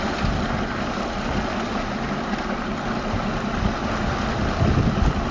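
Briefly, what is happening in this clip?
Wind buffeting the microphone over the steady low drone of a police patrol launch's engine as it motors past on the water.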